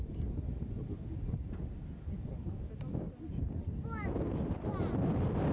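Wind buffeting the microphone with a steady low rumble. A short high call rises and falls about four seconds in, and distant crowd voices grow louder near the end.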